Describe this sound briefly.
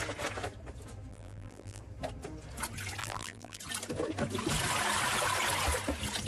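Water splashing in a plastic basin as mallow leaves are rinsed by hand.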